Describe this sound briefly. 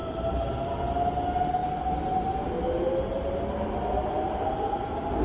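Hokuso Railway 7300 series train pulling out of an underground station, its Toyo GTO-VVVF inverter whining in two rising steps as it accelerates over the rumble of wheels on rail.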